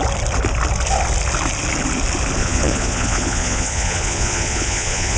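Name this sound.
water splashing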